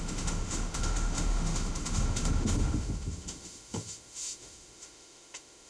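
Boat engine running steadily, then dying away about two and a half seconds in, leaving quiet with a few faint knocks.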